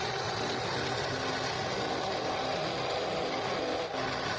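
Benchtop drill press running steadily, its twist bit drilling a hole through steel angle bar.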